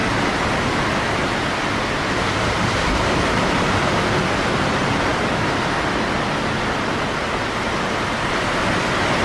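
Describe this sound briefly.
Sea surf washing over a rocky shoreline: a steady hiss of water that swells and eases several times as waves come in.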